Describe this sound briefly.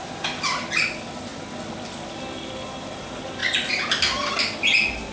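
Budgerigars chirping and chattering.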